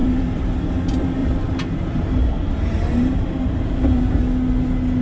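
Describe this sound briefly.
Caterpillar 120K motor grader's diesel engine running steadily, heard from inside the cab.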